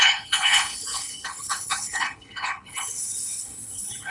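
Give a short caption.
Chipping hammer knocking slag off a vertical weld bead on a steel plate.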